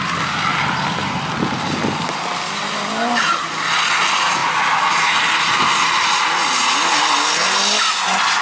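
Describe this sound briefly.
Nissan Silvia drift cars' engines revving hard and falling back again and again as they slide sideways through the corners, with tyre skid noise on a wet track.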